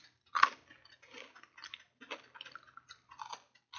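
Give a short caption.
A person chewing air-fried sweet potato fries, with irregular crunchy clicks and smacks.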